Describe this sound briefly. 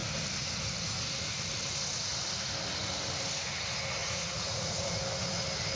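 Airbus A400M's four Europrop TP400-D6 turboprop engines and propellers running as the aircraft passes close by on the ground.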